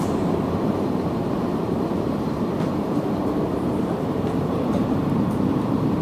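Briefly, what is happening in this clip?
Steady low rumble of the Al Boraq high-speed train running at speed, heard from inside its double-deck Alstom Euroduplex carriage.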